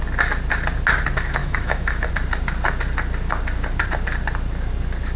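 Tarot cards being shuffled by hand: a run of light, quick clicks and flicks as the cards slide and tap against each other, with one sharper snap about a second in. A steady low hum runs underneath.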